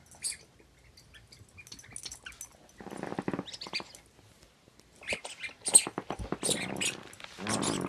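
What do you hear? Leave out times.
Small dog playing with a toy on carpet: scattered clicks and rustles.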